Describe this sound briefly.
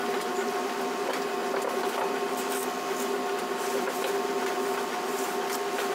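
Swivel knife cutting a design into damp tooling leather on a granite slab: faint scratchy scraping with scattered small clicks as the blade is drawn and turned, over a steady hum.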